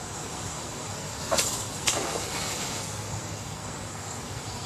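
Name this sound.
fishing rod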